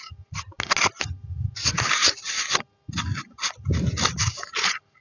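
Handling noise close to the microphone: an irregular run of clicks, scrapes and rustles, with dull low bumps among them.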